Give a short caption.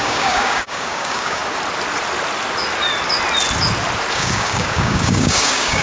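River water flowing steadily, a constant even rush.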